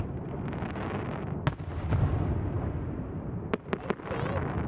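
Fireworks display: aerial shells bursting over a continuous rumble and crackle, with a sharp bang about one and a half seconds in and a quick cluster of bangs near the end.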